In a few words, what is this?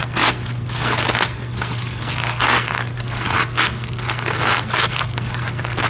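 sponge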